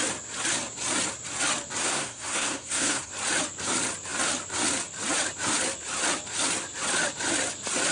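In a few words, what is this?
crosscut saw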